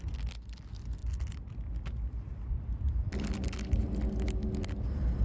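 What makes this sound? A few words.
packet tearing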